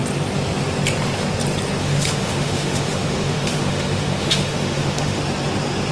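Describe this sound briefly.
A man eating glass noodles and pork from a bowl with chopsticks: faint chewing and slurping, with a few scattered sharp clicks, over a steady low hum.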